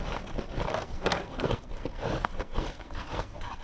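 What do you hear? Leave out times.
Close-miked biting and chewing of moulded ice shapes: a steady run of dense crunching and crackling as the ice breaks between the teeth.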